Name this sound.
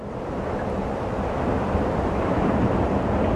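rushing noise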